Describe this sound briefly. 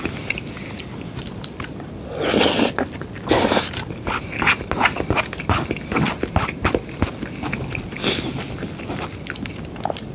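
Close-miked crunching and chewing of crisp food.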